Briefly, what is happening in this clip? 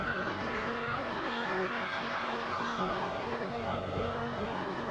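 Class 37 diesel-electric locomotive's English Electric V12 engine running under power as it hauls a train of hopper wagons past: a loud, steady engine drone.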